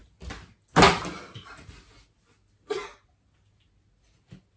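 A toy sword thrown up and coming down, knocking and clattering against an arm and the floor, loudest about half a second in, mixed with short pained grunts and cries.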